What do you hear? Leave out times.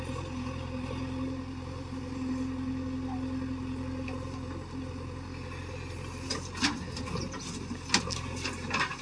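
JCB backhoe loader's diesel engine running steadily under load as the rear bucket digs and loads soil.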